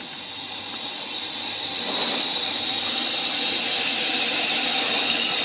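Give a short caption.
Coal-fired gauge 1 live-steam model locomotive hissing steam.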